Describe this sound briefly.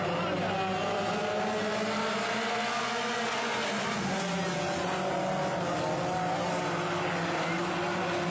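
WISSOTA Mod 4 four-cylinder dirt-track race cars running at racing speed, their engine note rising and falling in long sweeps as the cars go down the straights and through the turns.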